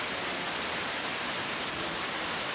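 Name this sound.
waterfall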